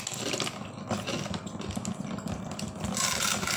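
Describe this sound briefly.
Crinkling plastic wrap around a block of frozen yellow ice, and the ice being bitten and crunched.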